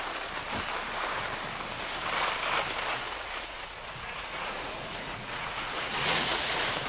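Skis hissing and scraping over packed snow, swelling with each turn about four times and loudest near the end, mixed with wind noise on the camcorder microphone.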